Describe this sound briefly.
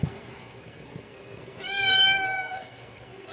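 Young white cat meowing, begging for food.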